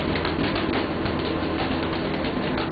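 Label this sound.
massage tapping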